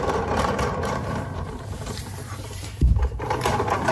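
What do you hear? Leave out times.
A Lionel O scale model freight car being handled on a vinyl floor: irregular clicks, knocks and scraping of its plastic body and metal wheels and trucks as it is moved about and turned over.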